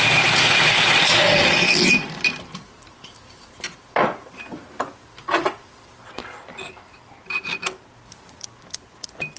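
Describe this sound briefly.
Atlas lathe running steadily with a thin high whine while the tool takes a spring pass on a cast iron pin.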